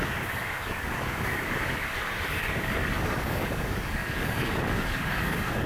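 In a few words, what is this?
wind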